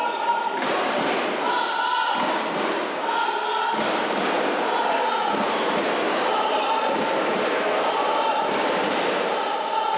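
A volleyball bounced on the sports-hall floor, several thuds about a second and a half apart, echoing in the hall, over a background of players' and spectators' voices.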